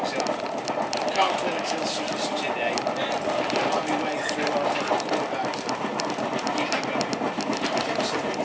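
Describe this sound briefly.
A train running along the line, heard from inside a carriage: a steady rumble of wheels on rail, broken by frequent small clicks and knocks.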